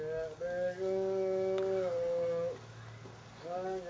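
A person's voice holding long, drawn-out notes that bend in pitch at their ends, as in singing, with a steady hiss underneath.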